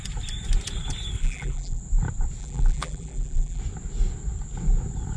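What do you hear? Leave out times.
Wind buffeting the microphone in gusts, with a steady thin high tone.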